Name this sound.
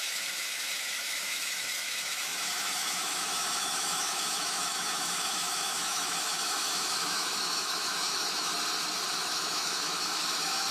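steam locomotive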